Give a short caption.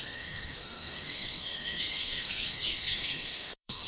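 Outdoor chorus of a steady high-pitched insect drone, with three bursts of bird chirping and a run of short whistled bird notes in between.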